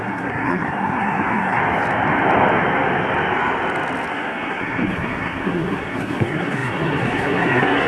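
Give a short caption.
A low-flying four-engine jet transport plane passing overhead.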